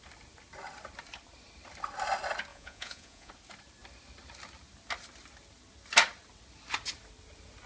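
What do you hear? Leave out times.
Plastic clicks and knocks from a Bruder toy tractor and low-loader trailer being handled and driven onto the trailer deck, irregularly spaced.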